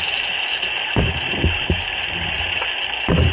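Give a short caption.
Underwater ambience picked up by a camera submerged in a swimming pool.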